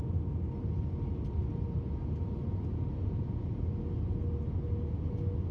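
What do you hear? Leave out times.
Steady low roar of an Airbus A320-family jet airliner's engines and rushing air, heard inside the cabin during the descent to landing.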